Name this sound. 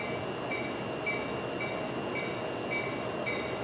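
crossing bell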